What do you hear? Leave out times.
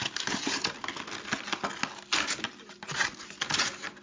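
Plastic wrapping and foil trading-card packs crinkling and rustling in irregular bursts as card boxes are unwrapped and the packs handled and stacked, over a faint steady low hum.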